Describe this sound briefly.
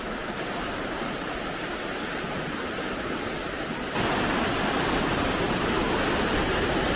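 Fast glacial river rushing over stones, a steady full-range roar of water.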